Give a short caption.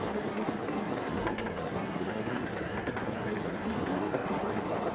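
Steady road, tyre and engine noise heard from inside a moving vehicle's cabin.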